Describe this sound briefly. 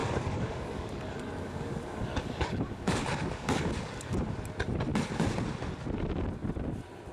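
Aerial fireworks shells bursting one after another in a continuous run of booms and crackles.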